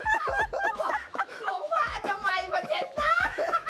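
Several people laughing heartily together, mixed with snatches of laughing talk.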